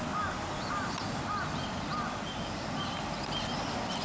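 Small animals calling over faint outdoor background: a run of short chirps, about two a second, in the first half, then higher, shorter notes repeating in the second half, with two faint clicks.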